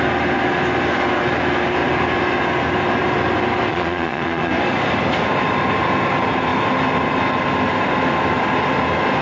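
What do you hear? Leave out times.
Steady mechanical hum of running machinery with several held tones.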